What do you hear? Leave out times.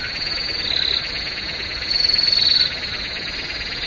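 Night-time chorus of calling animals.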